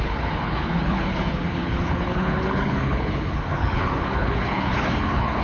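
Steady hubbub of a crowded exhibition hall: a dense wash of many distant voices and hall noise at an even level, with faint drawn-out tones running through it.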